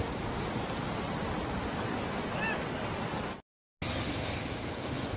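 Steady rushing noise, cut off abruptly for a split second a little under three and a half seconds in, then resuming.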